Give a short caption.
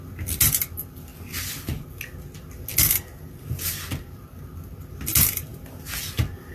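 Hand cutters snipping the tails off plastic zip ties.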